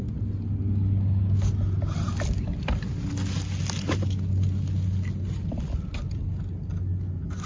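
Hobby Plus CR18P Evo Pro small-scale RC rock crawler driving through dry reeds and grass, the stems scraping and crackling against its tyres and body, over a steady low hum.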